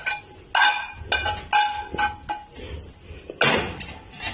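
Wooden spatula scraping and knocking cooked chicken out of a metal pan onto a plate: a string of sharp knocks and clinks, several ringing briefly, the loudest near the end.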